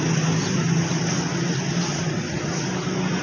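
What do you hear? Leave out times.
Samosas deep-frying in a large wok of hot oil: a steady sizzle over a steady low drone.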